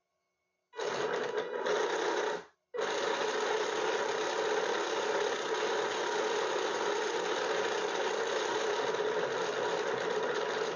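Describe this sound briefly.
The electric drive system of a 3D-printed RC M1A2 Abrams tank running steadily, a dense motor whir with the plastic tracks clattering around the sprocket and road wheels. The sound cuts off abruptly several times and picks up again.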